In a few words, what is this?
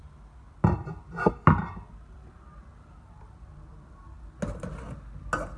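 pot and spoon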